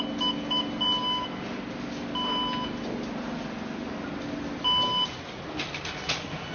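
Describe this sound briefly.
Beeping from a Kone machine-room-less traction elevator.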